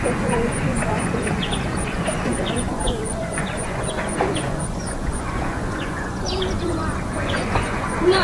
Kunkel Lake, Ouabache State Park, Bluffton, IN, USA - Sounds from the beach, a paddleboat, and a cicada, Ouabache State Park, Bluffton, IN 46714, USA
Sounds from the beach, a paddleboat, and a cicada at Ouabache State Park. Recorded at an Arts in the Parks Soundscape workshop at Ouabache State Park, Bluffton, IN. Sponsored by the Indiana Arts Commission and the Indiana Department of Natural Resources.
Indiana, USA, 21 July